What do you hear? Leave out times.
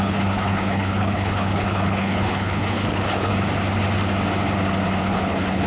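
Heavy diesel machinery running at a soil dump site: first a dump truck's engine at moderate level while its bed tips soil out.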